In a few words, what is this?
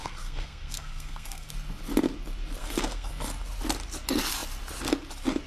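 ice chewing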